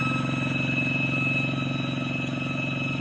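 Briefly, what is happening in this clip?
A walk-behind hand tractor's diesel engine runs steadily under load in a wet rice paddy, with a steady high-pitched whine over it.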